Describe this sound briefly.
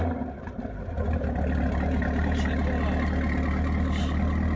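Corvette C7 Z06's supercharged 6.2-litre V8 through an Akrapovic exhaust.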